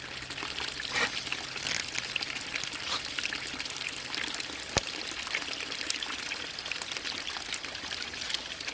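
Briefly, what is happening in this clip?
Spring water pouring from a spout in a stone wall into a shallow stone basin: a steady trickling splash.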